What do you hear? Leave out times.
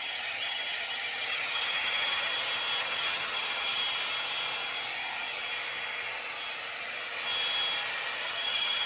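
Revlon One-Step hot-air brush (hair dryer and volumizer) running steadily: a constant rush of air with a thin high whine. It swells and eases a little as it is drawn through the hair.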